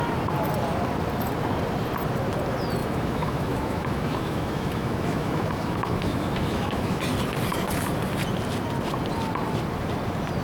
In track and field, Running sound, Sound from tennis
Zoom H2n MS+XY